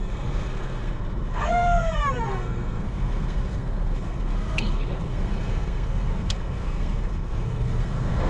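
Steady low road rumble inside a moving car. About one and a half seconds in comes one drawn-out vocal sound from a person, rising and then falling in pitch.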